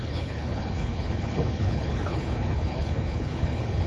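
Steady low rumble of the Delhi–Jaipur Double Decker Express coach running at speed on the rails, heard from inside the air-conditioned chair car.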